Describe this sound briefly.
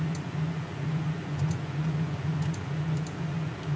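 Scattered light clicks of a computer mouse and keyboard, about eight in all, over a low steady hum.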